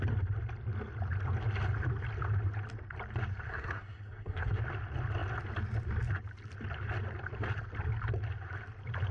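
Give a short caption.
Water rushing and splashing past the nose of a stand-up paddleboard riding a wave, with wind buffeting a board-mounted camera's microphone.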